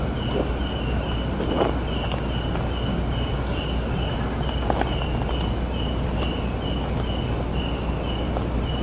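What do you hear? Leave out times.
Night insects, crickets among them, calling.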